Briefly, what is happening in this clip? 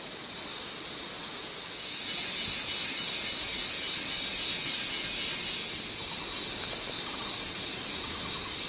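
Steady high-pitched chorus of insects that swells and eases in stretches.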